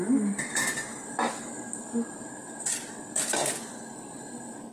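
A few metallic clinks and knocks of an aluminium lid and steamer pot being handled and the lid set on the pot, the loudest about three seconds in.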